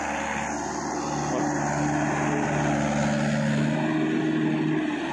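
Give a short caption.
Trakstar 545 tractor's diesel engine running steadily as the tractor drives through deep mud on iron cage wheels.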